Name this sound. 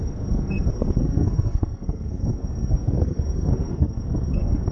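electric unicycle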